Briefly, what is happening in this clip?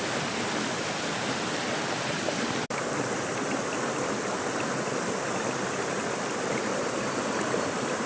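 Shallow stream running over rocks and pebbles: a steady rushing of water.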